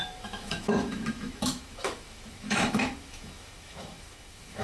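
Steel blade and cap iron of a Juuma No. 6 bench plane clinking and knocking against the plane's frog and body as they are seated in place. A handful of sharp metallic clinks, the loudest about a second in and near three seconds.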